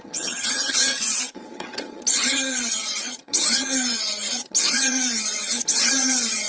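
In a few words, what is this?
press tool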